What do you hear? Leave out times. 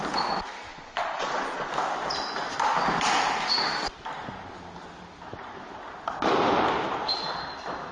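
Table tennis rallies: the ball clicking off the bats and the table in quick runs of strokes, echoing in a large hall.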